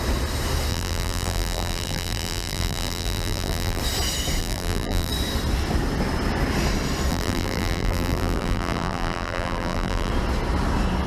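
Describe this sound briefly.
Steam locomotive and its passenger cars rolling past on the rails, a steady heavy rumble and clatter.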